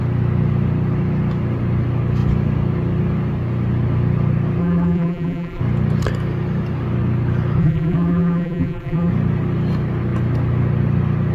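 A steady low hum, with two faint clicks about six and seven and a half seconds in.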